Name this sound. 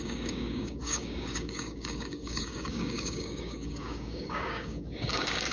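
card pack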